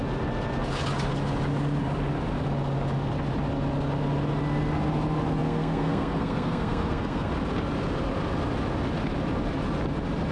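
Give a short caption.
Lancia Delta Integrale's turbocharged four-cylinder engine running hard at fairly steady revs, with road and tyre noise and a few sharp clicks.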